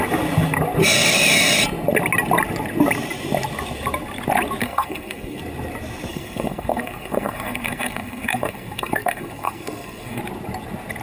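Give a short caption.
Scuba diver breathing through a regulator underwater.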